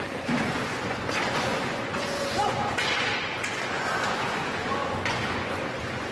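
Sharp cracks and knocks from play at a youth sports match, half a dozen spread over a few seconds, the loudest about three seconds in, over a steady background of voices.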